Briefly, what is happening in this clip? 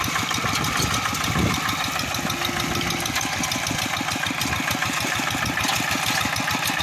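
Two-wheel hand tractor's single-cylinder diesel engine running steadily under load as it works a muddy rice paddy, with a fast, even chugging beat.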